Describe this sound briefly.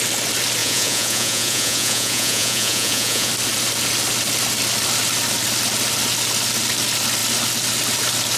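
Water spilling over the rim of a fountain trough in a thin sheet and splashing into the pool below, a steady rushing splash with a low steady hum underneath.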